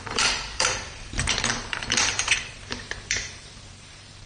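A plastic marble rolling down a plastic block marble-run slide, clicking and clacking against the track and knocking into another marble at the bottom. The clicks come in an uneven run, loudest early, and die away after about three seconds.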